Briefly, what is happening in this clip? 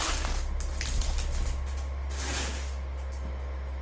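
Foil wrapper of a Panini Prizm football card pack crinkling as it is torn open and the cards are pulled out.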